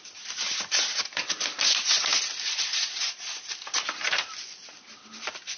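Pages of an old paper instruction booklet being turned and leafed through by hand: dry rustling with quick paper flicks, busiest in the middle.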